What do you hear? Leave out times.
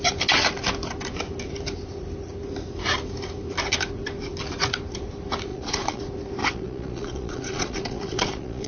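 Stiff Kent paper being handled and its tabs pushed into slots.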